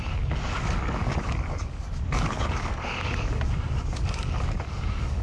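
Mountain bike ridden along a dirt forest trail: wind buffeting the camera microphone as a loud rumble, over the hiss of tyres on the dirt and scattered clicks and knocks from the bike.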